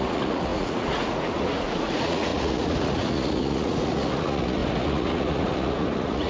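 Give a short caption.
Spinning reel being cranked steadily against a fish on the line, over a continuous rush of surf washing up the beach.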